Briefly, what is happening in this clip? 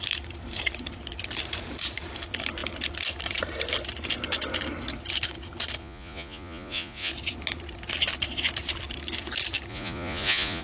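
Plastic clicks and snaps of a Transformers Siege Chromia action figure's joints and panels being moved by hand during its transformation. The clicks come irregularly throughout.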